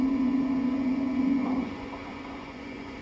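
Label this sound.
model train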